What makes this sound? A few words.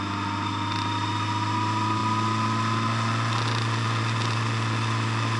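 vehicle engine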